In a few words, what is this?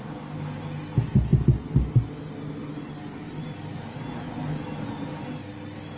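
washing machine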